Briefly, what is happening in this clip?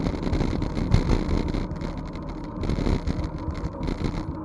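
Steady rumbling noise of a bicycle riding along a trail, with frequent small knocks and rattles throughout.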